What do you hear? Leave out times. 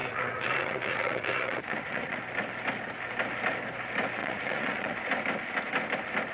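Teletype machine printing.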